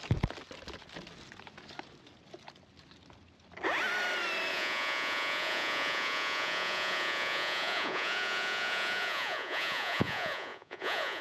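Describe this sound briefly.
Chainsaw cutting walnut branches.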